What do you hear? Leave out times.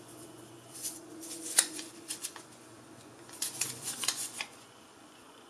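Small cardboard boxes and a paper leaflet handled by hand: crinkling paper and card rustles, with scattered light taps and clicks of the boxes, over a faint steady hum.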